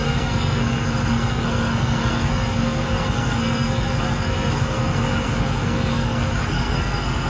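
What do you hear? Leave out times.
A roll-off garbage truck's engine running steadily at a constant speed, a low even hum with a steady tone.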